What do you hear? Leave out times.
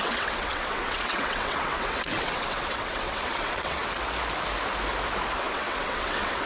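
Steady rushing of a shallow river flowing over rocks.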